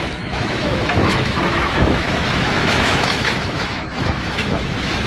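Storm wind blowing hard and buffeting the microphone, rising and falling in gusts.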